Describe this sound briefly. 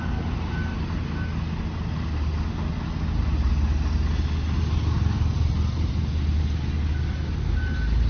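Diesel dump truck engines running steadily.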